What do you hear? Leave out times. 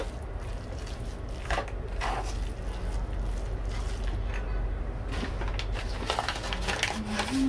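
A hand squeezing and working damp grated cassava dough with flour in an aluminium bowl: soft squishing with scattered clicks and scrapes against the metal, over a steady low hum.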